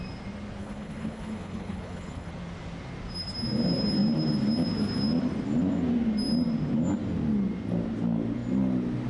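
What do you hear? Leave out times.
Sports-car engines driving past at low speed, with engine notes rising and falling in repeated short revs.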